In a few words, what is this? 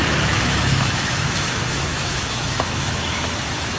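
motorbike engine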